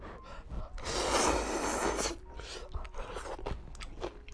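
A man slurps a mouthful of ramyeon noodles for about a second, then chews, with small clicks of chopsticks and bowl.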